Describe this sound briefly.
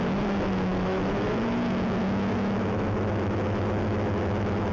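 An engine running loud and steady.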